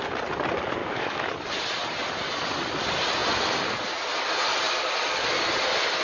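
Steel loading ramps of a car-carrier truck dragging along the asphalt, a steady rushing scrape as they throw sparks, growing hissier about one and a half seconds in.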